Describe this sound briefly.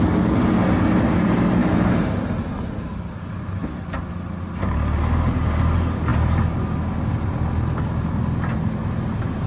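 JCB backhoe loader's diesel engine working at high revs.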